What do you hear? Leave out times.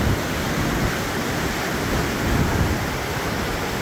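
Loud, steady rush of muddy canal water churning and spilling through a small headworks on an irrigation canal off the Indus River.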